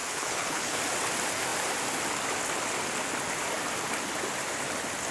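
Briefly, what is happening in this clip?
Mountain stream rushing over rocks: a steady, even hiss of running water.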